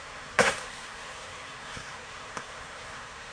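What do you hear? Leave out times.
A hatchet chops thin tree branches on a wooden chopping stump.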